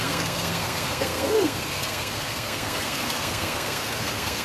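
Rain falling steadily, an even hiss of drops. About one and a half seconds in there is one brief pitched sound that bends up and down.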